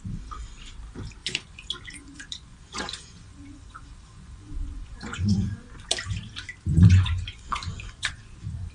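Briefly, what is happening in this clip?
Water sloshing and dripping in a basin as pieces of rabbit meat are washed by hand, with irregular small splashes.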